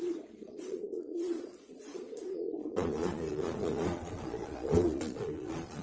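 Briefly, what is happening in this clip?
Several Andijan pigeons cooing over one another in a loft.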